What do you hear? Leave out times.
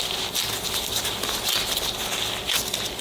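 Gloved hands kneading a sticky chocolate truffle mixture in a glass bowl.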